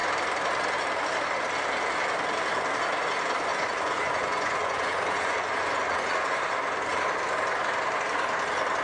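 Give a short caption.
Roller coaster running: a steady mechanical rattle and rumble from the train and track that holds at one level throughout.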